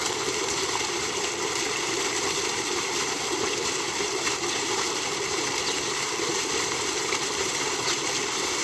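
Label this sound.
gushing water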